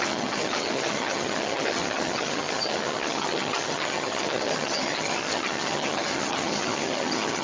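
Passenger train running on jointed track, heard from an open window. The wheels clatter over the rail joints with frequent sharp clicks over a steady rumble.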